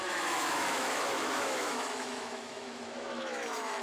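A pack of NASCAR Truck Series race trucks' V8 engines passing at speed, the engine pitch falling as they go by, loudest about a second in. A second group passes near the end, again dropping in pitch.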